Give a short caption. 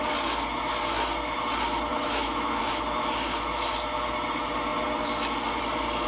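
A wood-turning lathe running with a plunge-cut tool cutting into a spinning wooden spinning-wheel bobbin, a scraping hiss over the lathe's steady hum.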